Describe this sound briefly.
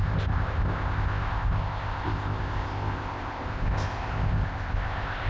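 Steady outdoor street noise with a heavy low rumble of wind on the microphone, heard while riding an electric scooter through city traffic. A few louder passing vehicle sounds swell up.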